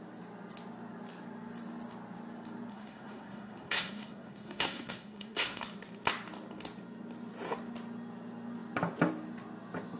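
Padded paper bubble mailer being handled and pulled open: a run of sharp crackles and crinkles starting about three and a half seconds in, then a few more near the end.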